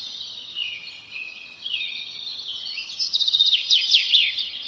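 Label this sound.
bird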